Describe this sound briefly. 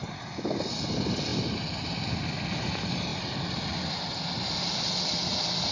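Kubota DC-93 rice combine harvester running under load as it cuts standing rice, its diesel engine and threshing machinery making a steady mechanical drone.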